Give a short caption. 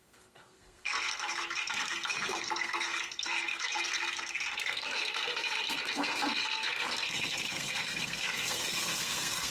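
Chopped onion frying in hot oil in an aluminium pot.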